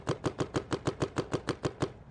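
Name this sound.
paintball gun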